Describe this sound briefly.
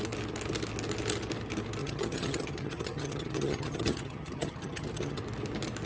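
Precision screwdriver driving a small screw into the plastic case of a Garmin nuvi 350 GPS: a fast, irregular run of small clicks and scrapes as the tip turns in the screw head.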